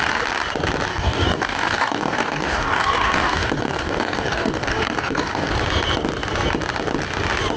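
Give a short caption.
Aerial fireworks display.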